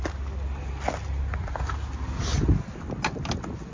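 Wind rumbling on the microphone, with scattered small clicks and steps, then a sharp click a little after three seconds as the rear door handle of an old Lada sedan is pulled.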